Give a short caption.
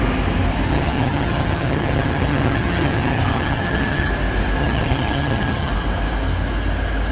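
East Midlands Railway Class 180 diesel multiple unit running past, its underfloor diesel engines droning over wheel and rail noise, steady and loud.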